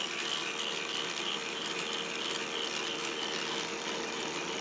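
K'NEX electric motor driving the plastic gears of an inverted-helix ball lift, running steadily: a continuous whir with a fast, even clatter of gear teeth, the blue gear spinning pretty fast.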